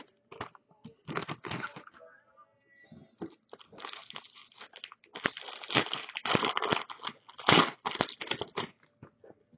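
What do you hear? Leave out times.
Foil wrappers of Bowman jumbo baseball card packs being torn open and crinkled by hand.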